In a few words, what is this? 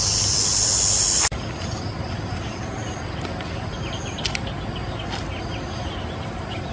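insects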